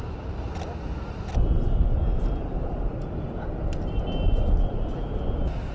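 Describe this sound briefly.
Outdoor field-recording ambience.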